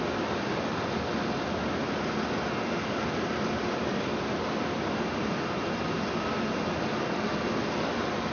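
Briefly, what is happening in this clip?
Industrial exhaust fan blowing with a loud, steady rushing roar. Over it a distant emergency-vehicle siren wails.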